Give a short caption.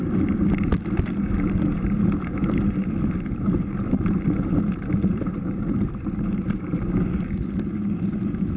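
Steady, muffled rolling rumble of a mountain bike being ridden over gravel and dirt roads, with wind on the bike-mounted camera's microphone.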